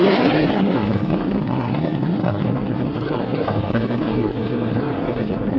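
Solid-fuel rocket motor of a Polaris missile firing as the missile climbs: a continuous rumbling rush, loudest in the first second and then steady.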